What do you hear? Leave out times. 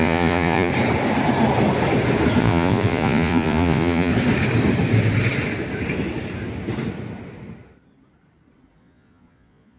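Intermodal freight train's container and tank-container wagons passing at speed close by, a steady loud rush with wheels clattering over the rail joints.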